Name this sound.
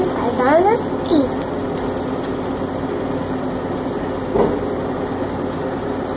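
toddler voice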